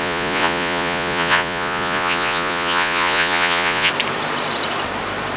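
Water splashing and sloshing at the river's edge as a released carp kicks away from the bank: many small sharp splashes from about one and a half seconds in, over a steady hiss and hum. Before them, a couple of sharp clicks, the loudest about a second in.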